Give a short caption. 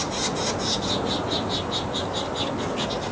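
Northern Flicker nestlings begging from the nest cavity.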